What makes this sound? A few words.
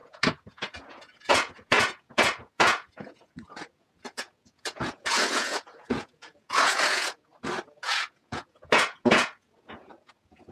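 knocks and motor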